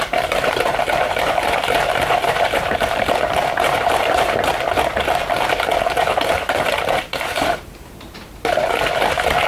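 Hand whisk beating egg yolks and sugar in a plastic mixing bowl: a fast, steady scraping and clicking that stops for about a second near the end, then starts again.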